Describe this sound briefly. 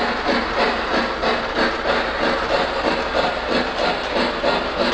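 O-gauge Lionel LionChief Plus steam locomotive running.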